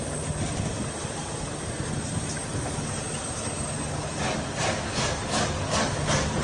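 Passenger coaches of a steam-hauled train rolling past with a steady rumble. About halfway through, their wheels start a rhythmic clickety-clack of quick, evenly repeating clicks.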